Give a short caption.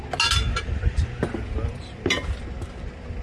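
Loose metal car parts clinking and knocking as they are sorted by hand in a cardboard box: a handful of sharp clinks.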